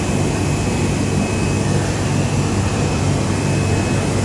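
Steady running noise of machine tools in a CNC machine shop, a constant hum with a whine, and a short loud burst of noise near the end.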